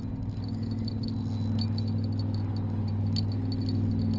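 Steady low motorboat engine hum carrying across the water, with light irregular clicking from a fishing reel as a hooked striped bass is played.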